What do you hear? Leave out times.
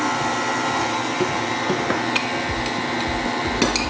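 KitchenAid tilt-head stand mixer running steadily, its motor humming with a steady whine as the beater turns through pumpkin muffin batter.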